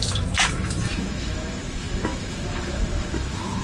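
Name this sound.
food handling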